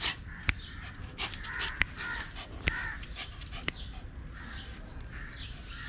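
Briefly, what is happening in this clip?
Chickens clucking on and off, with scattered short sharp clicks.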